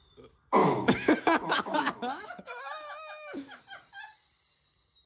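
Several people laughing loudly together, starting suddenly about a second in and dying away a few seconds later.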